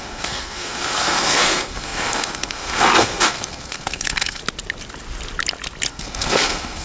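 Crunching and crackling of snow and ice slush at an ice-fishing hole, with two short louder scrapes about three and six and a half seconds in and scattered small clicks between them.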